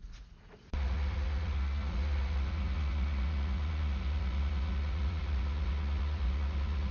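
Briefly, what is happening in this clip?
Bucket truck's engine running steadily and powering the boom's hydraulics while the boom lowers the bucket.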